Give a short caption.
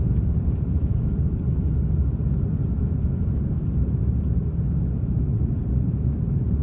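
Steady low rumble heard inside the cabin of an Airbus A330-300 airliner as it taxis, the engines and airframe droning evenly.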